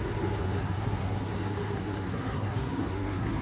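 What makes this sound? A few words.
truck engine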